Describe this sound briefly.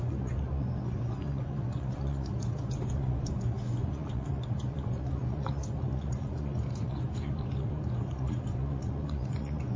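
A cat chewing and lapping wet food from a ceramic bowl.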